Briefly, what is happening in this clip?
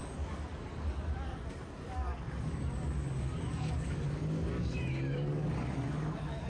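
Busy street ambience: a crowd chattering over a steady low rumble of vehicle engines.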